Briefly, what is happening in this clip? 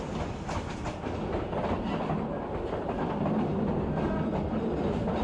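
A train going by.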